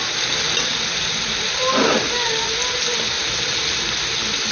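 Sliced carrots frying in ghee in an aluminium pot, a steady faint sizzle, with one short click of the metal spoon about a second in.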